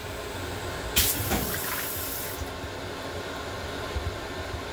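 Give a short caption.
LIRR M7 railcar toilet flushing.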